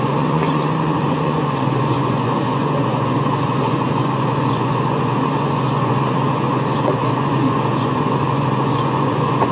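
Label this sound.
garbage truck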